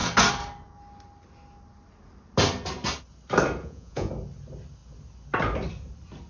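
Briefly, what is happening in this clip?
A series of about ten irregular knocks and clatters.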